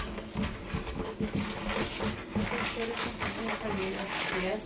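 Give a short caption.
Cardboard card box and trading cards being handled: a string of sharp clicks, taps and rustles of card stock and packaging.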